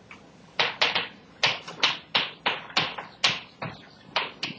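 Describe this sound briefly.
Chalk writing on a blackboard: quick, sharp taps and short scratches, one per stroke of the letters, coming in little runs with short pauses between words.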